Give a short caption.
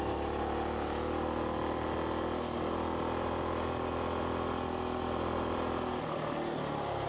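Coleman BT200X mini bike's 196cc single-cylinder engine running under load while riding.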